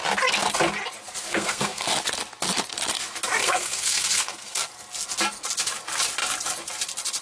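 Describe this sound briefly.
Stainless steel bird cage being unpacked: its wire bars rattling and clinking as it is handled, with cardboard box rustling and scraping, in an irregular run of metallic clinks and rustles.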